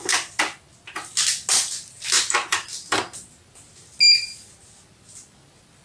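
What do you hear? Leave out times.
CNY E900 embroidery machine's control panel giving short, single-pitched beeps as its keys are pressed, about eight in all with irregular gaps. Taps, clicks and rustles come in between.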